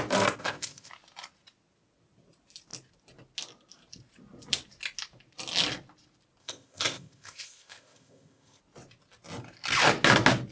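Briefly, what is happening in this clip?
Protective plastic film being peeled off acrylic (Plexiglas) panels: ripping, crinkling pulls in repeated bursts.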